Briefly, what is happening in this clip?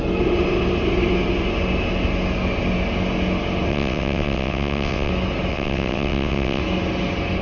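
Interior of an SMRT C151 metro train with PMSM traction motors, slowing to a stop at a station platform.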